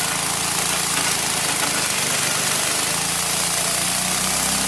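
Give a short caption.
Multifunction chopper-grinder driven by a small 6.5 HP engine, running at speed while grinding corn cobs.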